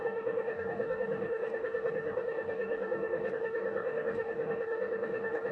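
Homemade electric motor/generator spinning a heavy steel flywheel: a steady electrical whine with a fast, regular warble.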